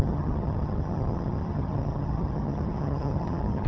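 Steady low rumble of outdoor urban background noise: distant traffic together with wind on the microphone.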